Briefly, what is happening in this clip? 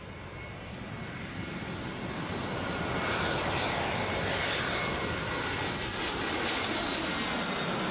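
Aer Lingus Airbus A320 jet airliner on landing approach passing low overhead.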